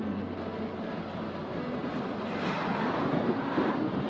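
City street traffic noise, a steady hum of passing vehicles that swells louder over the last couple of seconds.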